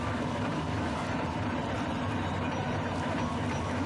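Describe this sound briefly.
Automatic play dough packing machine running at speed: a steady, rapid mechanical clatter over a constant hum.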